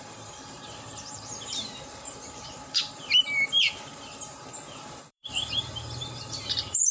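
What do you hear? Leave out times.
A tledekan gunung, a blue-and-orange flycatcher, singing in short, quick phrases of high chirps and twittering whistles with pauses between them. A faint steady hum runs beneath.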